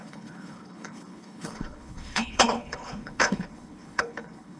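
Long thin metal rods of a garden trellis frame clattering and knocking against each other and the car body as they are pushed into a packed car, with several sharp metallic clanks that ring briefly, the loudest about halfway through.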